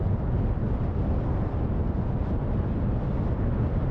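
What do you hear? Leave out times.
Steady road noise of a car driving: an even low rumble of tyres and engine, with some wind noise.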